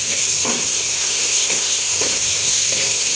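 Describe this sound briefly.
Diced pork, onion and carrot sizzling steadily in hot oil and oyster sauce in a nonstick wok, with scattered light clicks.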